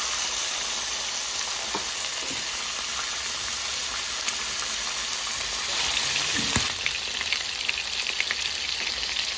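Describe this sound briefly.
Raw chicken thighs sizzling in hot oil in a non-stick pan.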